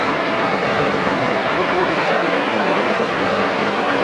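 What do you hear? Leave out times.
Steady rushing of water like surf, an even hiss with no engine tone or distinct events standing out.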